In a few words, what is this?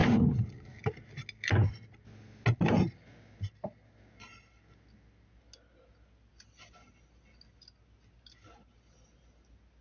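hammer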